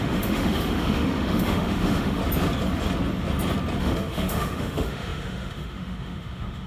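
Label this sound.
locomotive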